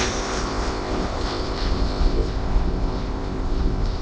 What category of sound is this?
Soundscapes > Urban